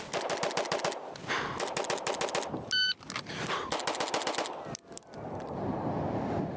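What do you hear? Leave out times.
Rapid strings of 9mm pistol shots from an Atlas Gunworks Erebus compensated handgun, fired in several quick runs with short breaks between them.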